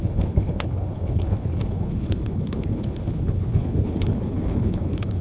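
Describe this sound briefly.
Log fire crackling in a fireplace: irregular sharp pops and snaps over a steady low rumble of burning.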